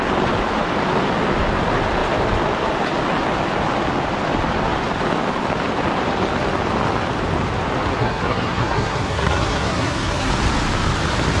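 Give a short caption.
Heavy rain pouring steadily onto a paved street.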